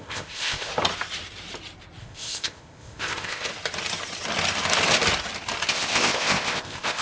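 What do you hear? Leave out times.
Newspaper rustling and crinkling as it is handled and unwrapped from dried ide, along with stiff drawing paper being smoothed and moved.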